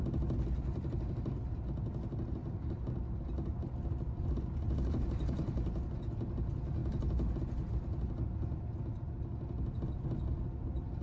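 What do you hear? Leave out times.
Volvo B11RT coach heard from inside the passenger cabin while under way: a steady low rumble of diesel engine and road noise, swelling a little now and then as the coach pulls along.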